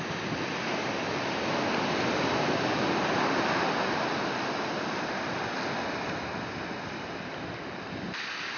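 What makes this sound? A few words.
ocean waves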